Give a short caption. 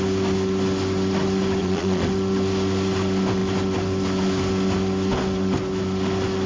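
Motorboat engine running at a steady high speed, holding one pitch, with water rushing and splashing against the aluminium hull as the boat crosses choppy waves.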